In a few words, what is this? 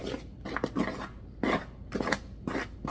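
whisk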